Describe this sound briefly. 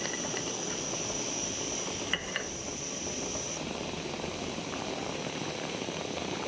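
MSR WhisperLite Universal stove burning canister gas fed upside-down at full flame under a kettle already at the boil: a steady hiss.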